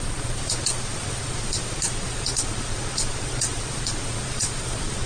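Computer mouse button clicking: about a dozen short, sharp clicks at irregular intervals as a brush is dabbed on in Photoshop, over a steady low hum.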